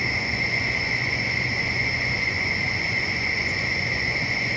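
Crickets trilling in a steady night chorus, a constant high-pitched drone.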